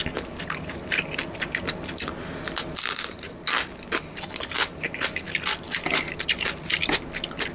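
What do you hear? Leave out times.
Close-miked chewing of food, with many crisp crunches and crackles.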